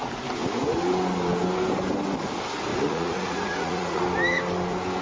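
Jet ski engine running at speed with a steady drone, its pitch rising twice as it revs up.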